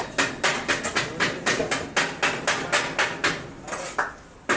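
Rapid knife or cleaver chopping on a cutting board, about four strokes a second. The chopping stops about three-quarters of the way through, and one last chop comes near the end.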